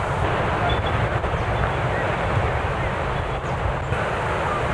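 Bush ambience: a steady low rumble of wind on the microphone, with a few faint, scattered chirps from distant birds.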